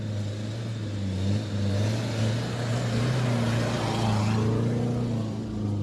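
A Mitsubishi Pajero 4x4's engine holding a steady note under load as it climbs a steep, rutted dirt slope. A hissing rush of noise swells in over the middle few seconds.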